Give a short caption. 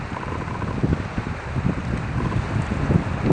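Wind buffeting the microphone in irregular low gusts, over a steady rush of wind and choppy water.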